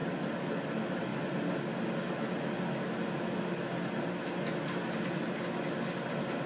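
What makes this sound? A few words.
machine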